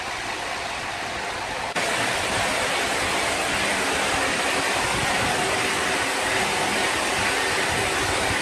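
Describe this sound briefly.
Horizontal band sawmill running and cutting through a large timber beam, making a steady, loud hissing noise.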